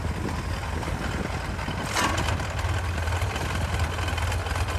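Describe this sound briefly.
Tracked hydraulic excavator's diesel engine running steadily as the machine works through riverbank mud.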